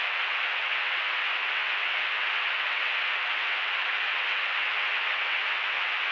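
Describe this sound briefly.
Steady hiss of radio static on the aircraft's radio and intercom audio, held to a narrow band, with a few faint steady tones under it.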